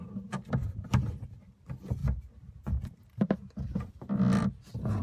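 Small plastic PEX push-fit fittings being handled on a wooden tabletop: irregular clicks and light knocks as the parts are turned in the hands and set down, with a brief rustle about four and a half seconds in.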